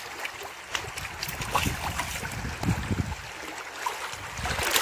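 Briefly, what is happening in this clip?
Shallow river running and rippling over rocks.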